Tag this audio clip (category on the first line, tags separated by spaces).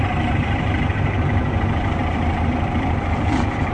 Sound effects > Vehicles
finland hervanta